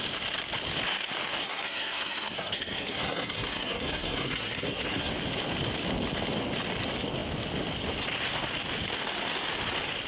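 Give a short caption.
Skis hissing and scraping over hard-packed snow in a steady run downhill, with wind noise on the microphone.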